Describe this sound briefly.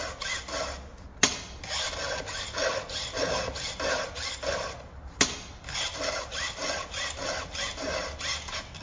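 Chainsaw chain being sharpened with a hand file.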